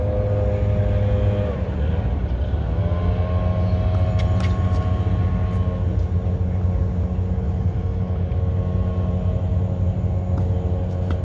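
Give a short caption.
A motor running steadily.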